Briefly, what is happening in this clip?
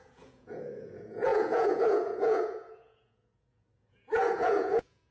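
A dog howling and barking in a series of drawn-out, pitched cries.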